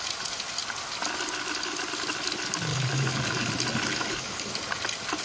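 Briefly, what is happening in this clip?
Underwater sound through a diving camera's housing.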